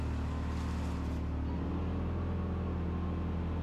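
Engine of a Yamaha Wolverine X4 side-by-side running steadily while driving, a loud low engine tone that holds its pitch.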